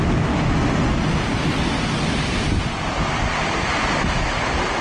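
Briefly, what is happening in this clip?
Steady rushing noise of a large waterfall, with wind buffeting the microphone in low gusts.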